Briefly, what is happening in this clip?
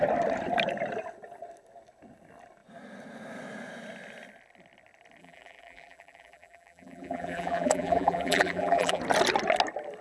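Scuba diver breathing underwater through a regulator.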